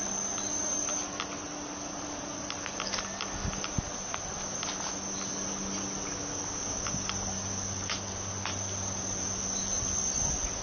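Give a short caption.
A steady, high-pitched chorus of insects, with a few faint clicks here and there.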